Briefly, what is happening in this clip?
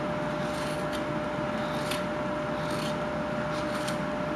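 Whittling knife shaving wood in large roughing cuts.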